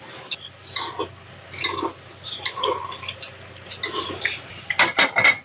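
Metal chopsticks clinking and scraping against stainless steel bowls while ramen noodles are slurped. A quick run of sharp clinks about four and a half seconds in is the loudest part.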